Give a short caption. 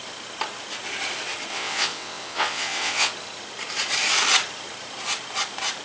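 Soft chalk scratching on a chalkboard in short strokes: irregular clusters of quick scratches.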